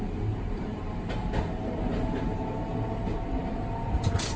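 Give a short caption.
Tram running along street track, heard from inside its cab: a steady low rumble of wheels on rail with a faint motor whine that drifts in pitch.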